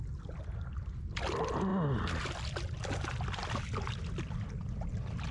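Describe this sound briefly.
A small bonefish splashing and flopping in ankle-deep water as it is hand-lined onto the shallow sand edge.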